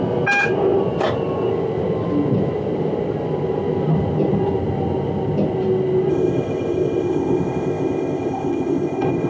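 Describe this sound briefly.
Electric multiple unit heard from the cab, its motor whine falling slowly in pitch as the train slows into a station, over steady wheel and rail noise with a few sharp clicks.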